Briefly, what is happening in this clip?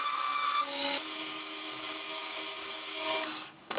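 Small wood lathe turning a mahogany axe handle: the motor runs with a steady hum while a turning tool cuts the spinning wood with a loud scraping hiss.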